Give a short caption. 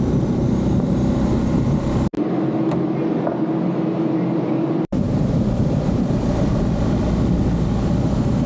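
Motorcycle riding at steady speed: a constant low engine rumble under wind and road noise.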